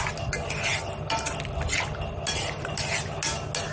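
Steel spoon stirring thick curry gravy in a kadai, with irregular clinks and scrapes of the spoon against the pan.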